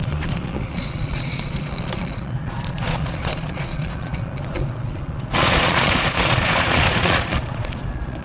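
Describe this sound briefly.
A plastic bag crinkling and seed pouring into a terracotta dish, in a few rustling bursts.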